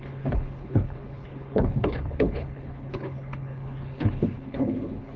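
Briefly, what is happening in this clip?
Knocks and clatter in a jon boat as a freshly landed catfish and the landing net and tackle are handled.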